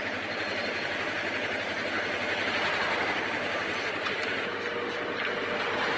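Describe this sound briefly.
Horizontal directional drilling rig running steadily under load as it drives its drill rod into the ground, with a few short sharp clicks.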